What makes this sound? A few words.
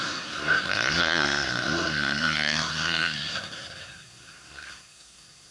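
dirt bike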